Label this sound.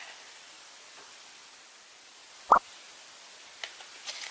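pop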